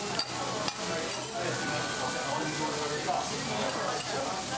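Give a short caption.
Noodles sizzling as they fry on a flat steel griddle, with metal spatulas scraping and clinking against the plate as they toss them.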